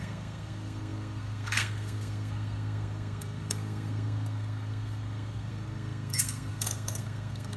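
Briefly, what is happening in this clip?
A steady low mechanical hum, like a running fan.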